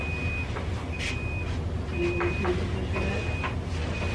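Hospital equipment alarm beeping steadily: one even, high-pitched beep about once a second, each about half a second long, over a low steady hum.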